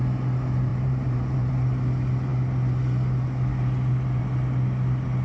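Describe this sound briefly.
Zmaj 162 tracked combine harvester running under load while harvesting: a steady, unchanging machine drone of engine and threshing works, with a strong low hum.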